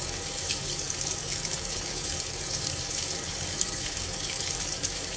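Water pouring from the inlet of a Midea top-loading washing machine into the drum onto wet clothes, a steady splashing rush as the tub refills for the first rinse.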